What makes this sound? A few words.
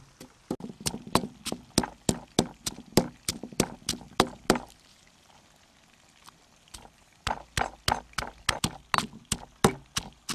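frying, mortar and pestle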